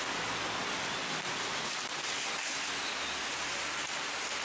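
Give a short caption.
A few footsteps on dry leaf litter, scattered short rustles over a steady background hiss.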